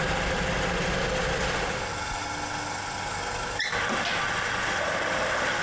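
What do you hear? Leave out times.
Small belt-driven wood lathe running steadily while a hand tool is held against the spinning lacquered wooden pot, with two brief breaks in the sound.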